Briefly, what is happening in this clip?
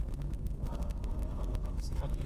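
Car driving, heard from inside the cabin: a steady rumble of road and engine noise.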